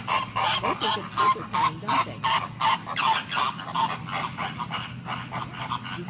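A flock of flamingos honking: a steady stream of short, goose-like calls, several a second, easing off a little near the end.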